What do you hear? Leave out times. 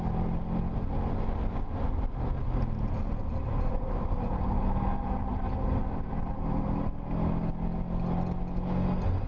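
Turbocharged Subaru STi's built EJ flat-four engine heard from inside the cabin under hard track driving. The engine note rises and falls with acceleration, braking and gear changes, over constant road and wind noise.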